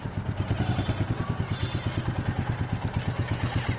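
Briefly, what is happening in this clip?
Royal Enfield Meteor 350's single-cylinder four-stroke engine running at a steady idle, with an even, rapid beat of firing pulses and no revving.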